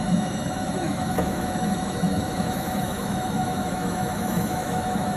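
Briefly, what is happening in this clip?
Machinery of an orange washing and elevator-conveyor line running steadily, with a steady whine running under the noise.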